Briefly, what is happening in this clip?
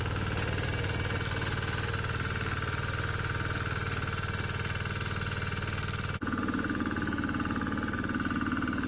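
Pasquali two-wheel walking tractor running steadily under load while its rotary tiller works the soil between artichoke rows.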